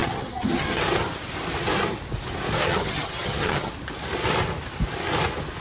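Sugarcane juice boiling in a wide open iron pan for jaggery, with repeated swishing splashes about every three-quarters of a second as a perforated ladle lifts the juice and pours it back.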